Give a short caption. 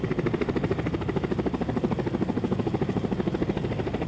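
CH-46 Sea Knight tandem-rotor helicopters running on the ground, their rotors turning with a fast, heavy chop.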